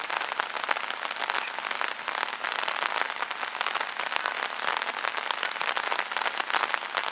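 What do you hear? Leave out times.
Steady rain falling, a dense even crackle of countless small drops hitting the water and ground.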